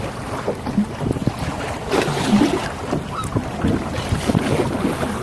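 Wind buffeting the microphone with water splashing and lapping against a small boat on choppy water, as a changing hiss with irregular splashes.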